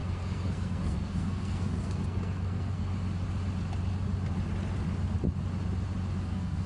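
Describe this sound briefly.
2005 Dodge Ram's 5.9 Cummins inline-six turbodiesel running steadily under light load while the truck drives slowly on its MPG tune, heard from inside the cab as a low, even drone.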